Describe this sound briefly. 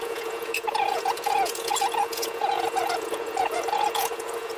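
Kitchen faucet water running and splashing into a bowl while a live crab is scrubbed under it, with many short scratchy scrubbing sounds and sharp clicks against the shell. A steady hum runs underneath.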